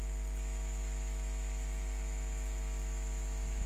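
Steady electrical mains hum on the recording, a low buzz with a faint high steady tone above it. A brief low bump sounds near the end.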